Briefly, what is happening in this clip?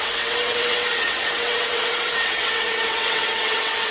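Electric drill clamped in a vise spinning a sanding disc, with a wooden knife handle pressed against it: a steady motor hum under a dense sanding hiss.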